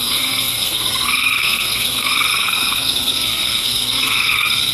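Frogs calling on a summer night: short trilled calls about half a second long, repeating every second or so with a pause near the middle, over a steady high-pitched drone.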